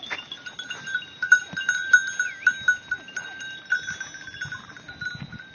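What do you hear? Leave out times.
Bells on a herd of goats clanking and jingling as the animals move.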